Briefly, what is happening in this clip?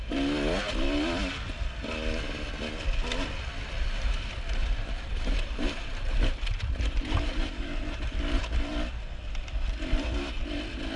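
Beta 300RR two-stroke dirt bike engine revving hard under load, its pitch climbing and falling over and over with the throttle and gear changes.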